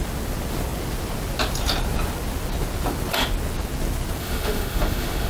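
Metal bobbin case and bobbin of a vintage Janome sewing machine handled and fitted into the bobbin area, giving a few short sharp clicks, the loudest about three and a half seconds in, over a steady low hum.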